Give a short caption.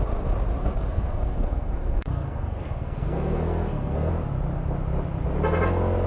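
Motorcycle engine running while riding, with wind noise on the microphone.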